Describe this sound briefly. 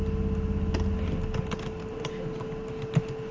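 Typing on a computer keyboard: irregular key clicks, entered in spurts. Under them runs a steady mid-pitched electrical hum.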